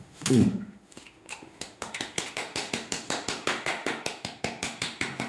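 One person clapping their hands at an even pace, about four to five claps a second, starting about one and a half seconds in and stopping just before the end. A brief vocal sound comes about half a second in.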